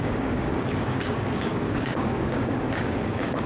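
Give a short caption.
Eating sounds close to the microphone: chewing with scattered small crunches and clicks, while a piece of fish is pulled apart by hand.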